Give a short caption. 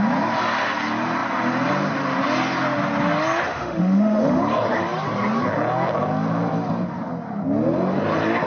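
Two drift cars sliding in tandem, one a Nissan Silvia. Their engines rev up and down over and over as the tyres screech and hiss continuously in the smoke.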